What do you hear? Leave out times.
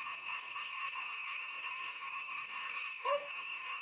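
Crickets trilling continuously in a fast, even, high-pitched pulse, with fainter lower-pitched steady buzzing beneath.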